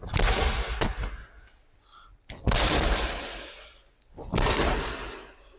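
Medicine ball thrown hard into a block wall three times, about two seconds apart, each hit a loud thud that echoes around the gym, with a smaller knock shortly after the first.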